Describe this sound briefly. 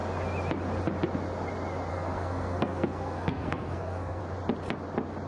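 Aerial fireworks display: shells bursting with sharp bangs and crackles at irregular intervals, about a dozen clear reports, over a continuous noisy rumble and a steady low hum.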